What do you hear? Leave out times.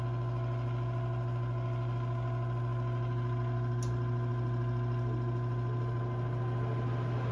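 Intertherm mobile home gas furnace running with its burner lit.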